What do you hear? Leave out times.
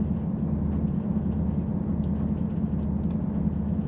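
Running noise inside a JR Hokkaido KiHa 183 series diesel railcar on the move.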